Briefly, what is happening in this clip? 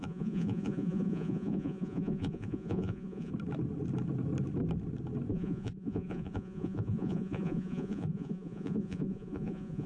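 Hailstorm pelting down: a dense, muffled rush of falling hail and rain, broken all through by sharp ticks of hailstones striking close to the camera.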